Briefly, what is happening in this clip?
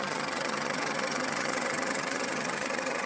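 35mm film projector running with film threaded through its sprockets and rollers, a steady mechanical running sound with a held hum-like tone.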